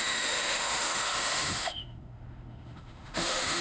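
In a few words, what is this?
drill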